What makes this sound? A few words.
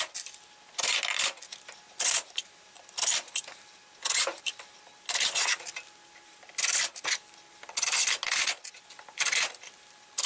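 cordless drill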